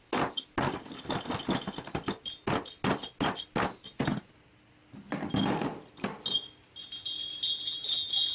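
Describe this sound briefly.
Small steel parts on twisted wire being handled and hung in plastic plating tubs: irregular clicks, taps and light metallic clinks, a few of them ringing briefly.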